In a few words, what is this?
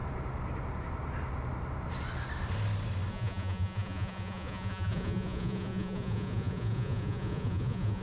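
engine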